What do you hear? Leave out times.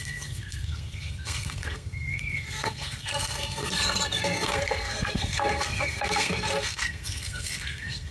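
Irregular knocks and scrapes of a wooden stick digging into packed earth.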